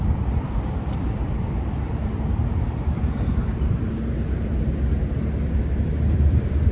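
Wind rumbling on the microphone, with a low steady hum that grows louder in the second half.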